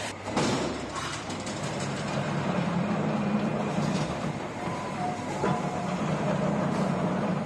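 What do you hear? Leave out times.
Geared power press with a big flywheel running: a steady machine hum and drone.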